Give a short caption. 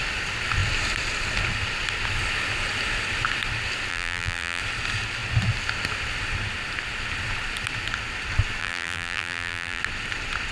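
Rushing river whitewater heard from a paddle raft: a steady hiss of rapids, with scattered sharp ticks and an irregular low rumble.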